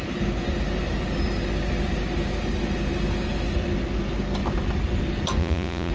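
A spark plug boot is pushed onto a lawn mower engine's spark plug and seats with a single sharp click about five and a half seconds in. A steady mechanical hum runs underneath.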